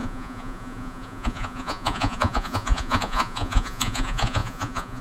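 Computer keyboard typing: a couple of single keystrokes, then a quick run of keystrokes starting about one and a half seconds in and lasting some three and a half seconds, as a password is typed in.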